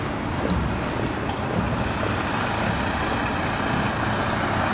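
Hard shoes striking asphalt in the first second or so, then a MAN fire engine's diesel engine running and growing louder as the truck drives past.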